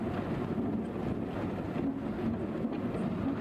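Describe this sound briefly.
Motor vehicle engine and tyres running steadily on a dirt road, heard from inside the moving vehicle as a low rumble.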